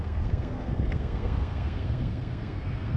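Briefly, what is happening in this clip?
Sea surf washing onto a sandy beach, with wind buffeting the microphone in a low rumble.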